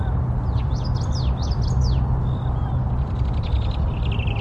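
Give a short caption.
Small songbirds chirping and trilling in short repeated phrases throughout, over a steady low background rumble.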